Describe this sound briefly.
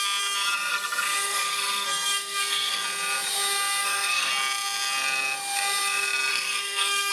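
Spindle of a small CNC router running with a steady high whine while its engraving bit cuts into a round workpiece turned on a rotary axis, giving a continuous rasping cut.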